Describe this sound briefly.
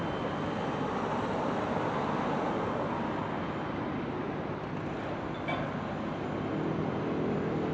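Steady traffic and construction-machinery noise at a building site.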